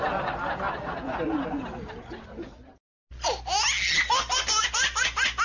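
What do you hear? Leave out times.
Added canned laughter.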